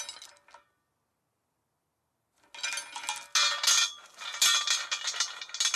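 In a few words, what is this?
chain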